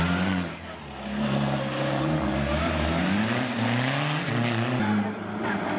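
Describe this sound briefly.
Škoda Fabia turbodiesel rally car's engine driven hard on the stage, its pitch climbing and falling over and over with gear changes and lifts as the car accelerates, brakes and passes by.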